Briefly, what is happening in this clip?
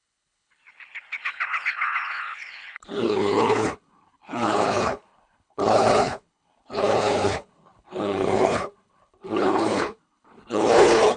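Brown bear vocalising.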